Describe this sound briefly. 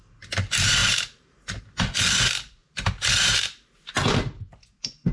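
Engine oil draining from a 1936 Farmall F-12's sump through a drain pipe into a bucket.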